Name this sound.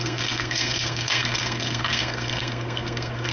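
snack wrapper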